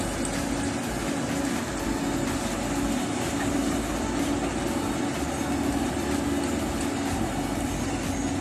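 Diesel engine of a long-reach excavator running steadily: a constant engine hum with a pulsing low note over a bed of noise.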